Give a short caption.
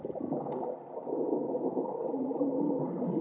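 Muffled underwater gurgling and rumbling with a few faint steady tones running under it, an underwater soundscape.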